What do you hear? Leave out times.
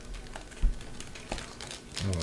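Clear plastic wrapping on a trading-card box crinkling and crackling, with many small sharp clicks, as the box is being unwrapped.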